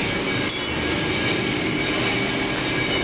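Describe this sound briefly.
Heavy-duty paver colour mixer running empty, its 5 HP electric motor driving the paddles through a belt and gearbox: a steady mechanical running sound with a high whine.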